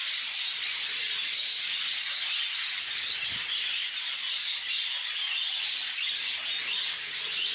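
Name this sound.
budgerigar flock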